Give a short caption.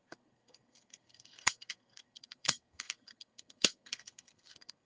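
Butane torch lighter's piezo igniter clicking.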